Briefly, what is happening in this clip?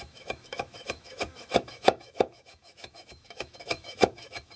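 A broad knife blade shaving and scraping a handle blank braced on a wooden stump.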